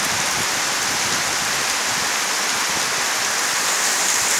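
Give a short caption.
Heavy monsoon rain pouring onto trees, leaves and ground.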